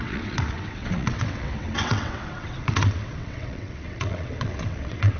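A basketball bouncing on a hardwood court: irregular dull thuds about once a second, mixed with scattered sharp clicks.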